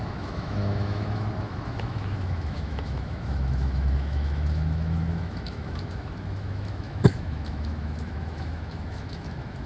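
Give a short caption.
Steady rain falling.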